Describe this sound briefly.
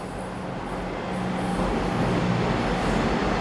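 Taiwan Railways train approaching and passing just behind a house wall.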